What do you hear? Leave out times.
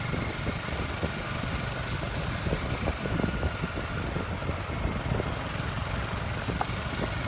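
Steady running noise of a vehicle on the move: engine sound mixed with road and wind noise, holding an even pace.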